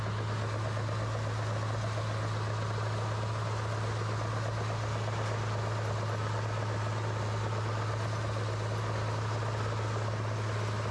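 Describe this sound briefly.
Small crawler bulldozer's diesel engine running, heard from the operator's seat as the machine pushes snow: a loud, even drone with a strong low hum that holds steady throughout.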